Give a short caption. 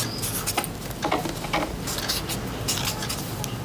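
Black felt-tip marker drawing on paper: faint scratching of the tip with a scattering of light taps on the table.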